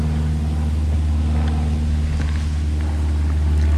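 A boat motor running steadily, a low, even hum that doesn't change.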